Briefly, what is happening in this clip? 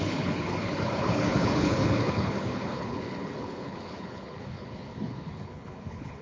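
Koleje Dolnośląskie electric multiple unit passing along a station platform.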